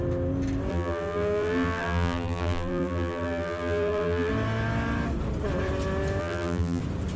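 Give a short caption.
Toyota 86 (ZN6) with its FA20 2.0-litre flat-four engine, heard from inside the cabin accelerating hard.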